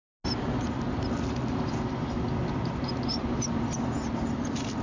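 Road and engine noise inside a moving car's cabin: a steady low rumble that starts abruptly about half a second in, with a few faint high squeaks over it.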